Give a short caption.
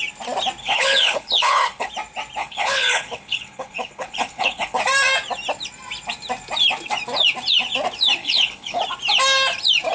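Backyard chickens clucking and calling.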